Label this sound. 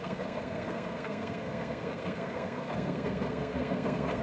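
combine harvester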